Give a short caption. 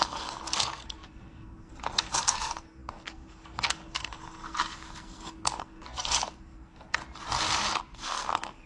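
Loose plastic keyboard keycaps clattering and scraping together as they are handled and set onto a pile, in a string of short rustling clatters.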